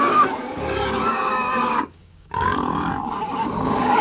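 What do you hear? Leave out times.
Domestic pigs grunting and squealing, one call after another.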